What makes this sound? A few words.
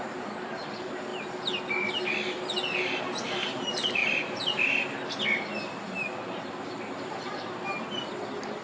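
sparrow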